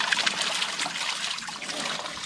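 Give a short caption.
Water trickling and splashing as a mesh net is handled and lifted in shallow water, with scattered light knocks and rustles.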